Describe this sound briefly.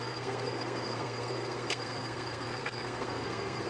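Large metal lathe running steadily while single-point cutting the third start of a three-start thread.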